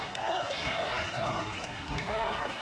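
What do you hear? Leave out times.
Many voices shouting and calling over one another at once, players and spectators at a canoe polo game. A high whistle blast ends just as it begins.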